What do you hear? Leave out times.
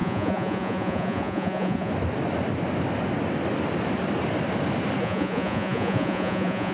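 River rapids in spring flood: a loud, steady rush of churning whitewater.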